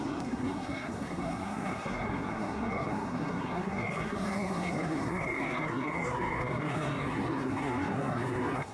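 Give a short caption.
Jet aircraft passing overhead.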